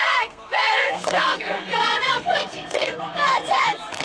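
A squad of high school cheerleaders shouting a cheer in unison, in short rhythmic phrases, with a few sharp claps between them.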